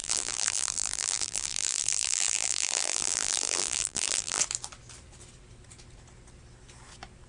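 Gold foil trading-card pack wrapper being torn open and crumpled: a dense crinkling, loudest about two and a half to three and a half seconds in. It stops about four and a half seconds in, leaving only faint clicks of the cards being handled.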